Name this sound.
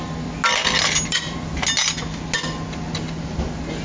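spatula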